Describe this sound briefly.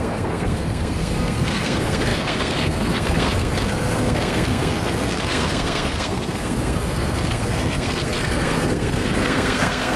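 Wind buffeting the microphone over the steady rumble of the moving pickup truck's engine and road noise, heard from the open truck bed.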